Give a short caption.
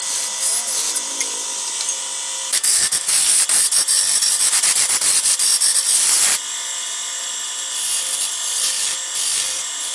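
Wood lathe spinning a large hardwood blank while a long turning chisel cuts into it: a harsh scraping that comes and goes in long stretches over the steady whine of the lathe.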